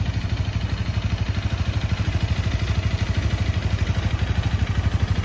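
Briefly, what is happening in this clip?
Honda Rebel 250's single-cylinder engine idling steadily.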